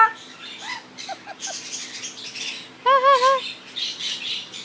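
Yellow-headed amazon parrot calling. It opens with a loud rising call that breaks into a wavering note, then gives a few short notes and, about two and a half seconds in, a warbling call. Raspy, breathy sounds follow.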